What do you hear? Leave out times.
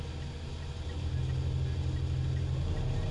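Outboard motor running at speed while the boat pulls a tube, a steady low rumble mixed with wind and wake-water noise.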